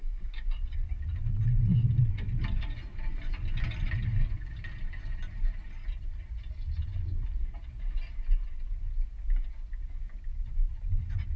Sirutėnai, Lithuania, fence at abandoned cemetery
Abandoned cemetery and some ruins of a chappel on a hill. Contact misc on a fence.
Utenos rajono savivaldybė, Utenos apskritis, Lietuva, March 2021